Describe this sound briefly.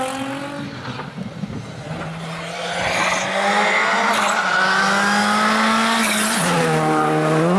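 Rally car engines revving hard as the cars race past on a tarmac stage, the pitch falling and climbing again and again with braking and gear changes.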